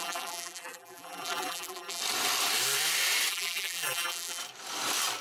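Countertop blender motor running a pre-programmed cycle, blending a thick strawberry, banana, avocado and spinach smoothie. It surges and eases off in pulses, with its pitch sliding up and down, and drops briefly about a second in and again near the end.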